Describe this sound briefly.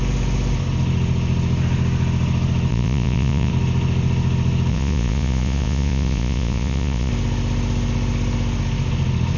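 Mini crawler crane's engine running steadily, its pitch stepping up and down several times as the boom's hydraulics are worked.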